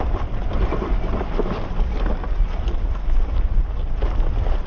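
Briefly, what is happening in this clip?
Tyres of a lifted Nissan R50 Pathfinder crunching and knocking over loose rocks and gravel on a rocky trail, a dense run of irregular clacks over a steady low rumble.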